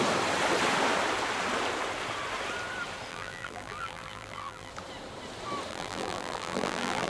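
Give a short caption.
Sea waves washing in and breaking.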